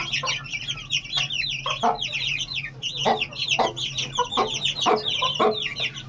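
A brood of 19-day-old Aseel chicks peeping continuously in quick, high chirps while they feed, with the hen clucking low among them and occasional sharp taps of pecking.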